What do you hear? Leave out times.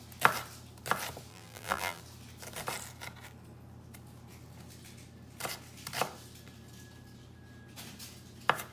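Chef's knife chopping an onion on a wooden cutting board.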